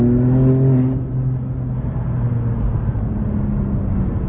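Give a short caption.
BMW M2 Competition's twin-turbo straight-six running through an aftermarket cat-back exhaust while driving. It holds a steady drone whose pitch steps and shifts.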